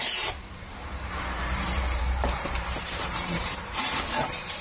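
Large kitchen knife cutting raw sausages into short pieces on a plastic chopping board: the blade rubs through the casings and knocks on the board several times.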